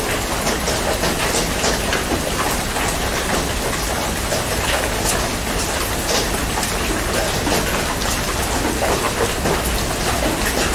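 Heavy rain falling steadily on a tent, an even hiss dotted with many sharp drop taps.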